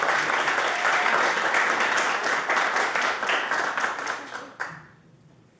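Audience applauding, dying away about four and a half seconds in, with a single knock as it ends.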